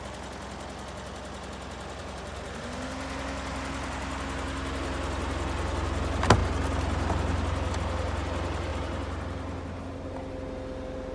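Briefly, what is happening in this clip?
Isuzu light-duty flatbed truck's engine idling steadily.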